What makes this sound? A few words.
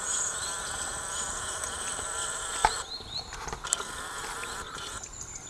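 insect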